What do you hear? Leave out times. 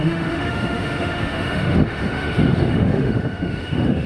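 Electric Vario Schweizer 300C scale model helicopter (Kontronik electric drive, 2.2 m rotor) flying, with a steady high whine from its motor and gearing over the whoosh of the rotor.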